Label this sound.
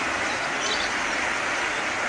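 floodwater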